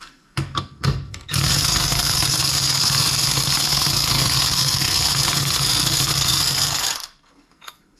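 A couple of short knocks, then a handheld power tool running steadily for about six seconds and cutting off sharply, spinning the Bridgeport vise's lead screw out.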